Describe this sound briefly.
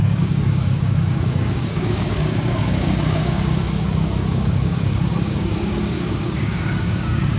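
Steady low engine-like rumble.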